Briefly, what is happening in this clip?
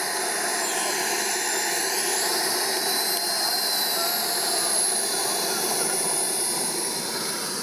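Model jet's JetCat P-90 RXi turbine running with a steady high whine over a dense roar.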